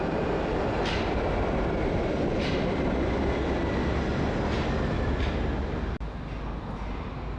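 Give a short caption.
Wuppertal Schwebebahn suspension railway train running.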